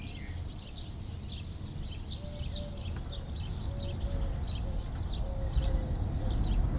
Unnamed Road, Malton, UK - down to the doctors ...
down to the doctors ... to get a prescription ... on the m'bike ... xlr sass on garage roof to zoom h5 ... always wanted to do this ... real time for there and back ...
16 June 2022